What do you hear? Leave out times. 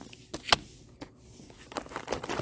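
A few sharp clicks as a cardboard box is handled.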